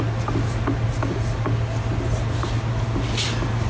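Light irregular clicks and rubbing from the gear train of a rebuilt South Bend Heavy 10 lathe headstock as its spindle is turned slowly by hand in back gear, greased with Super Lube and running free. A steady low hum sits underneath.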